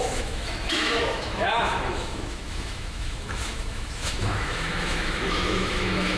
bensberg, rathenaustrasse, wheel change
In a reverbing construction hall at a mechanic who provides car wheel changes. The sounds of tools and pneumatic pressure and air release as the mechanic change wheels on several cars simultaneously. Also the sound of a car starting its engine inside the hall and the mechanics talking.
soundmap nrw - social ambiences and topographic field recordings